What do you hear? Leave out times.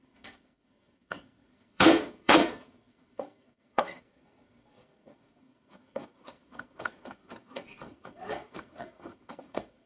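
Cleaver chopping on a wooden chopping board, mincing garlic and red chillies.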